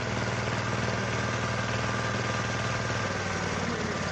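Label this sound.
diesel engine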